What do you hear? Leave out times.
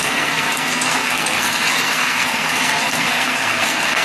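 Mutton kola (meatballs) deep-frying in hot oil in an iron kadai.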